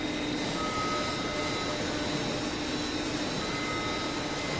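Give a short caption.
Laguna SmartShop 1 CNC router running a program, its spindle and vacuum pumps giving a steady whir with a constant hum.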